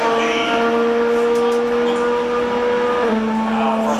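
IndyCar engines (2.2-litre twin-turbocharged V6s) running at high revs on the track, a loud, steady, high-pitched drone that shifts slightly in pitch about three seconds in.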